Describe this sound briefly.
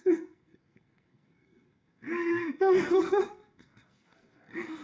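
A man laughing in three short bouts of quick breathy pulses.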